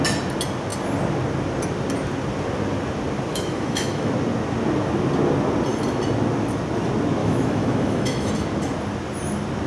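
Metal forks, knives and pizza servers clinking and scraping on plates and pizza pans as people eat, a scattered clink every second or so over a steady background rumble of room noise.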